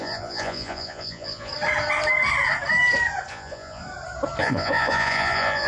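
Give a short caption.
Gamefowl roosters crowing.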